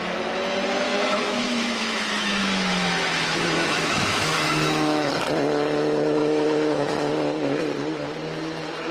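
Mitsubishi Lancer Evolution rally car's turbo four-cylinder engine revving hard through gear changes as it accelerates out of a hairpin, with tyres hissing through spray on the wet road. About four and a half seconds in, another race car is heard at high revs.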